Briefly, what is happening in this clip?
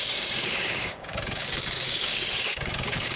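A lathe gouge cutting into a large pale wood blank spinning on the lathe, a continuous scraping hiss of shavings being torn off.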